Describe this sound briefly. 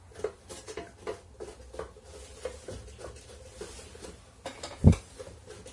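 A bolt being screwed by hand into a threaded tube inside an emptied steel fire-extinguisher body, making a quick run of light metallic clicks and scrapes as it turns.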